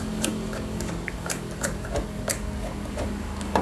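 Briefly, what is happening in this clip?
Small screwdriver turning machine screws into a plastic block to tighten them against nuts.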